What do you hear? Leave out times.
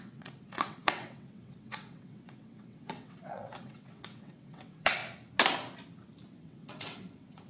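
Scissors snipping the excess edge off a thin plastic armour shin piece: a series of sharp, irregular clicks and snaps.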